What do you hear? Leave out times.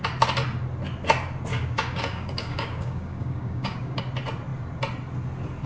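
Irregular light clicks and clinks of metal parts being handled on a JOYOR Y6S electric scooter's front spring shock absorber and headlight bracket, over a steady low hum.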